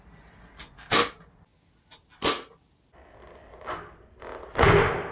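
Party poppers going off: three sharp pops spaced a second or more apart, the last one the loudest, with a short crackling tail.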